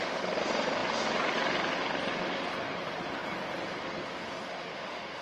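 Airbus H225 twin-turbine helicopter hovering low and descending to touch down at close range: a dense, steady rush of rotor and turbine noise that slowly drops in level.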